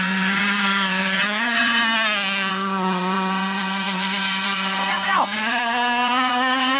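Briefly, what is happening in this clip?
Radio-controlled powerboat's two-stroke chainsaw engine running hard at speed, its high buzzing note dropping and climbing again several times as the throttle is eased and opened.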